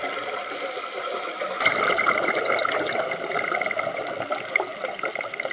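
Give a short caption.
Scuba regulator breathing heard underwater.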